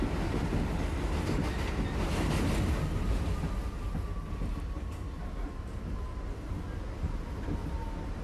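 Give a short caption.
New York City 6 line subway train heard from inside the car while it is moving: a steady rumble of wheels on the rails.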